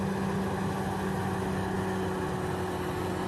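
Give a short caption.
Crawler bulldozer's diesel engine running steadily at high revs while the dozer pushes earth.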